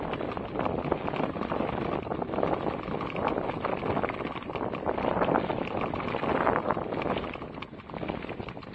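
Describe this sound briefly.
Mountain bike ridden fast down a leaf-covered dirt trail: tyres rolling over leaves and dirt with constant rattling knocks from the bike, and wind buffeting the microphone.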